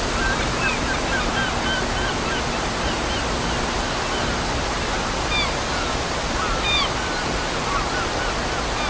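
Wind and water noise on open water, with birds giving many short, repeated calls throughout; a few higher, louder calls come about five and a half and six and a half seconds in.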